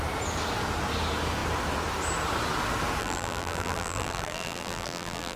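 Woodland ambience: faint, brief, high bird chirps every second or so over a steady low rumble, which drops in level about four seconds in.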